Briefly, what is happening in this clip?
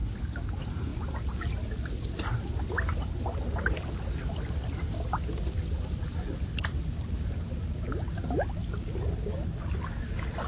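Water sloshing and splashing around a person wading through a river.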